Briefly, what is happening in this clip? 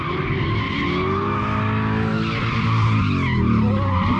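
Drift car's engine revving hard with tyres squealing as the car slides sideways through a corner.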